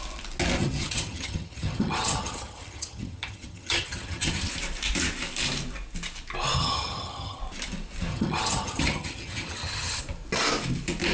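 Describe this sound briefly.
Kitchen knives peeling and cutting onions on chopping boards, with irregular sharp knocks of the blades on the boards and scraping of onion skins between them.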